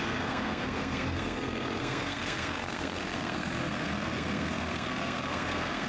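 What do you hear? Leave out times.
A pack of Honda-engined quarter midget race cars running at speed on an oval track, their small single-cylinder four-stroke engines blending into one steady drone.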